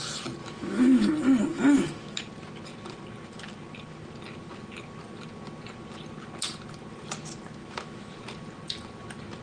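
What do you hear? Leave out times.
Close-up chewing and crunching of a hard taco shell, with scattered sharp crunches and wet mouth sounds.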